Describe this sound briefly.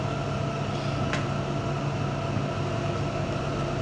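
Steady mechanical hum with a few fixed tones, like a motor or appliance running.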